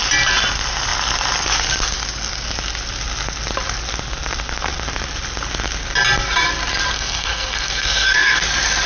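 Egg, turkey and cheese sizzling in a hot Stargazer cast iron skillet. A metal slotted spatula scrapes and knocks against the pan a few times, loudest about six and eight seconds in.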